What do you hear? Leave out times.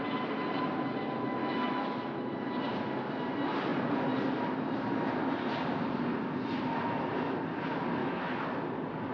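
Airbus A321neo jet with CFM LEAP-1A turbofans at takeoff thrust: a loud jet roar with a high whine that sinks slightly in pitch as the plane goes past.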